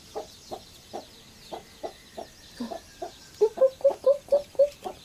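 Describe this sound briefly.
Chickens clucking.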